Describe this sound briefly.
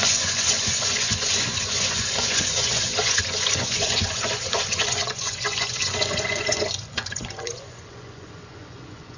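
A couple of sharp knocks.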